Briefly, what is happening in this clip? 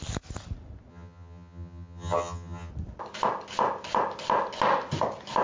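A kitchen knife is drawn in a few quick strokes along a sharpening steel. After a short lull the knife slices an onion into strips on a wooden cutting board.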